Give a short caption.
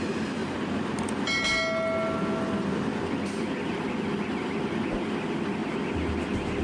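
Silage baler-wrapper running with a steady mechanical noise.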